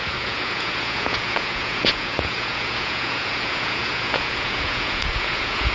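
Steady outdoor hiss of storm wind, with several scattered sharp ticks at irregular intervals.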